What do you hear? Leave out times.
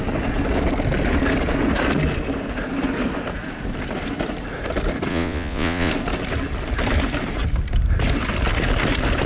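Mountain bike riding over a rough dirt trail: tyre noise on dirt with rapid, irregular rattling and clattering from the bike.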